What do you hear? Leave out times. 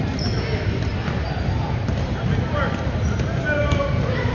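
Basketball being dribbled on a hardwood gym floor, a run of sharp bounces amid the echoing din of players and spectators.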